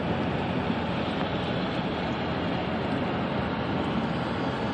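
Steady road noise inside a moving car's cabin: tyres on wet highway pavement, with the engine under it.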